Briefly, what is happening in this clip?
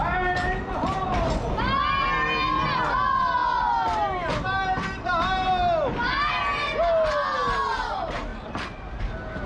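A narrow-gauge excursion train passing close by.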